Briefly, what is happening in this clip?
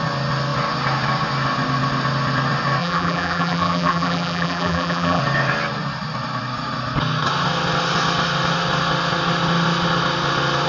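Pressure washer engine running steadily under the hiss of the high-pressure water spray on concrete.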